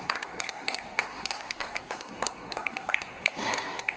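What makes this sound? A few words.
table tennis ball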